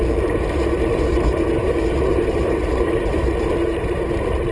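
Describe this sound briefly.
Steady wind and road noise from a road bike ridden at speed, picked up by a camera mounted on the handlebars: a constant rushing rumble with a fixed droning hum and no break.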